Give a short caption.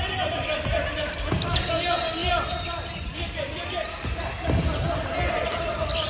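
A basketball bouncing on a hardwood gym court during live play, with players' and bench voices calling out.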